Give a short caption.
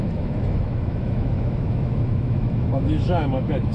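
Kenworth T800 dump truck's diesel engine running steadily at highway cruising speed, heard inside the cab as a constant low drone over road noise.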